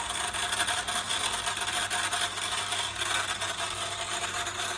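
A 400 kg electric chain hoist running: a steady rasping, rattling noise over a low steady hum.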